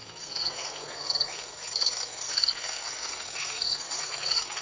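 Crickets chirping: a short pulsed chirp repeats about every two-thirds of a second over a steady, high-pitched insect trill.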